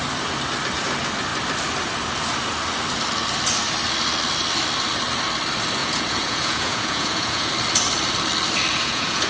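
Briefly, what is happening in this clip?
Automatic snack-food packing line running: a steady mechanical whir of conveyors and machinery.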